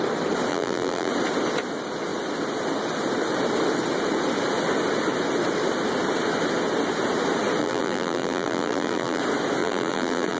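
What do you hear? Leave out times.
Water rushing steadily over a dam spillway and churning into whitewater below.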